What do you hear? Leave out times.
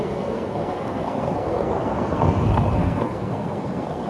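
Outdoor noise picked up by a smartphone microphone.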